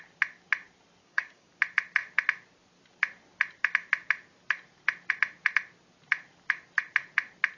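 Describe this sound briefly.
Key-press clicks of a touchscreen phone's on-screen keyboard.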